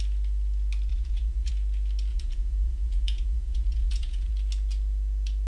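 Computer keyboard keys clicking in irregular, scattered strokes as someone types, over a steady low electrical hum.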